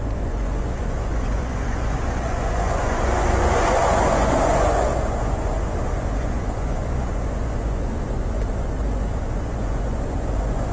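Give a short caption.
Steady low hum and hiss.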